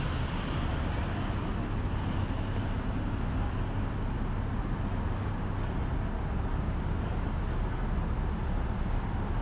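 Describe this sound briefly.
Steady road traffic on a busy city avenue: cars passing in a continuous rumble of engines and tyres.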